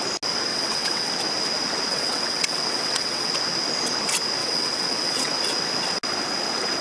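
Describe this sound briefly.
Shallow stream flowing over rocks: a steady rush of water.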